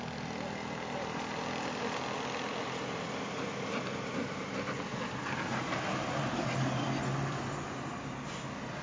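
Heavy diesel vehicles passing close on a winding road: a tanker truck's engine swells as it goes by, followed by a tour bus, over steady tyre and traffic noise. A short hiss comes late on.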